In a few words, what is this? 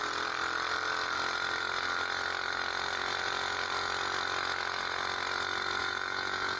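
mini bike engine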